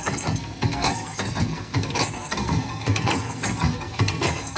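Hand-pumper fire engine worked by a crew on its side handles, its pump knocking in a steady rhythm of about two strokes a second.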